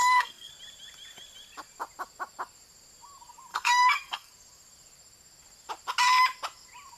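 Red junglefowl rooster giving three short, loud, harsh calls a few seconds apart.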